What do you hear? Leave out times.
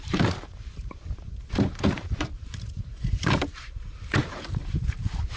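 Split firewood logs knocking together as they are tossed into a plastic sled.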